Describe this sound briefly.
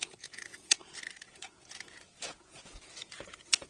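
Sealant gun trigger clicking in irregular strokes as it pumps a bead of Pink Grip grab adhesive from the tube.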